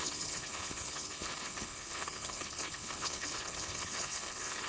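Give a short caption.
Tenderloin slices sizzling as they fry in a hot cast iron skillet, a steady hiss, with a few light knocks as more pieces are laid in the pan.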